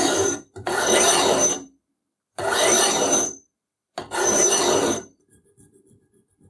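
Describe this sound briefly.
Hand file rasping across small metal parts held in a vise.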